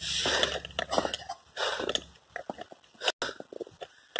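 Footsteps crunching in fresh snow while walking, a string of short, irregular crunches, with some low rumble of handling noise on the phone microphone in the first half.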